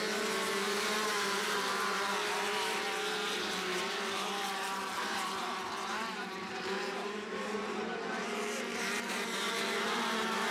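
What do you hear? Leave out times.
Several small speedway race cars racing in a pack, their engines running hard together. Their pitches rise and fall as the drivers accelerate and lift through the turns.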